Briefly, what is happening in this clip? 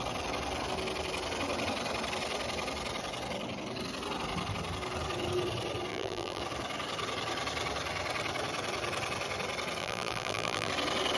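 Gauge 1 electric model tram engine running along the track under power: a steady mechanical running noise of its motor and wheels on the rails.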